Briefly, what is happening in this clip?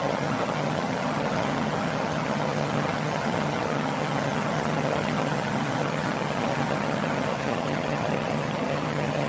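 River rapids and a small waterfall.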